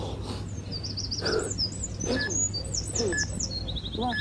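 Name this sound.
breathing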